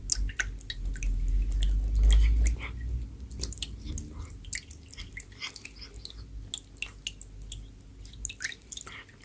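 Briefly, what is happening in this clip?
Calico cat chewing roast chicken from a bowl: a long run of small irregular wet clicks and smacks.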